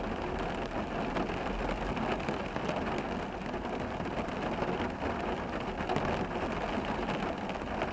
Was hoping to make loads of amazing recordings outside today but the British Summer was against me!